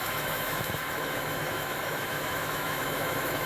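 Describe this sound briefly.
Metal lathe running steadily while a carbide tool takes a cut along a white PTFE (Teflon) rod, giving a continuous machine hum with constant whining tones.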